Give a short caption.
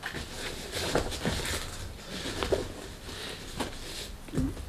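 Hands rummaging inside a padded fabric drone carrying bag, making soft rustling and scattered light knocks.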